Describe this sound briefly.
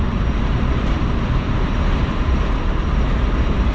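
Steady road and engine noise of a car driving, heaviest at the low end.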